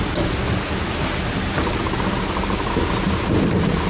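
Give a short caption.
Three light clicks and handling knocks as a small rubber seal on a metal spring ring is set into the inlet of a faucet's cartridge housing with a wooden stick and pressed home with a fingertip.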